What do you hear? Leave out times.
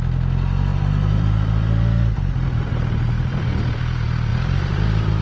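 Suzuki GSX-R1000 K7 inline-four engine running under way, its note shifting in pitch in steps several times as throttle and gears change.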